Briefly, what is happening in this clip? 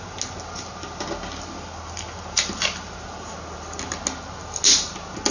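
Fingertips and nails pressing and rubbing vinyl onto an acrylic keychain blank: scattered light clicks and taps.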